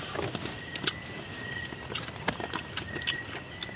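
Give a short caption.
Night insect chorus: crickets chirping in a fast, even pulsing trill over a steady high-pitched insect drone, with a fainter repeating chirp lower down.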